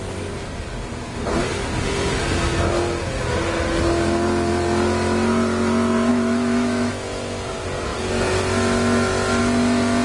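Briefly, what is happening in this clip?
Shelby Cobra's Ford V8 heard onboard under hard acceleration, its pitch climbing steadily through each gear. There are short breaks where the pitch drops back at the shifts, and quieter stretches where the driver lifts off, before it pulls again.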